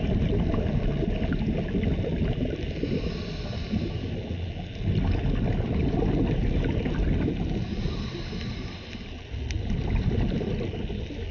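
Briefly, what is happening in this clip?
Scuba diver breathing through a regulator underwater: a short hiss with each inhalation.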